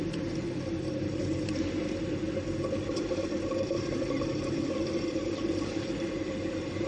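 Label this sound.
vehicle engine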